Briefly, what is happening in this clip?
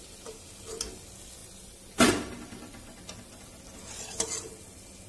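Mysore bondas sizzling steadily as they deep-fry in hot oil. A metal slotted spatula knocks and scrapes against the frying pan several times as the bondas are turned and lifted out.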